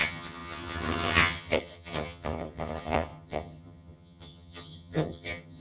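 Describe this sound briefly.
Metal front door being unlatched and opened: a series of handle and latch clicks and knocks.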